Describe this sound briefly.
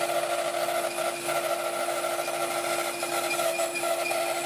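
Homemade band saw running with a steady hum.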